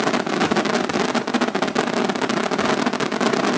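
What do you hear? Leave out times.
Aerial firework shells bursting in a dense, near-continuous barrage of overlapping bangs and reports, broken by only a few brief lulls.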